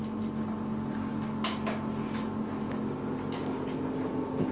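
Handling noises on a stainless-steel veterinary table as an anaesthetised dog is turned over and its anaesthetic tubing disconnected: a few sharp clicks and knocks spread through, over a steady low machine hum.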